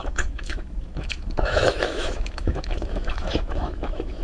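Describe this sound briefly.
Close-miked eating: biting into and chewing sausage.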